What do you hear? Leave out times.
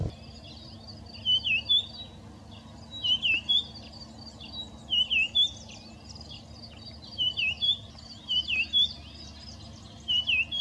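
Red-backed Scrub-Robin singing.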